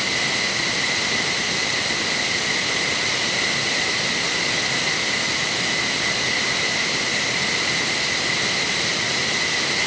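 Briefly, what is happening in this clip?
F-15SG's turbines running steadily during start-up: a constant high-pitched whine over a rushing hiss, with no change in pitch or level.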